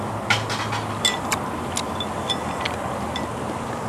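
Outdoor patio ambience: a steady low background noise with scattered light clicks and ticks, a few of them ringing briefly.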